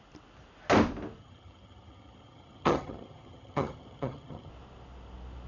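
A door being handled and knocking shut: two loud knocks about two seconds apart, then two quicker, lighter ones.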